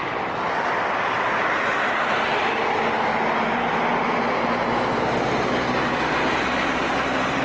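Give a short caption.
Airbus A300-600ST Beluga's twin General Electric CF6-80C2 turbofans running at taxi power as the aircraft taxis and turns on the runway: a steady jet whine over a rumble.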